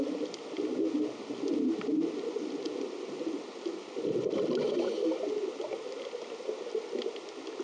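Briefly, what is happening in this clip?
Scuba diver's breathing heard underwater.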